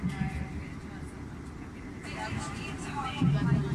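Indistinct voices, faint at first and clearer and louder in the second half, over a steady low vehicle rumble.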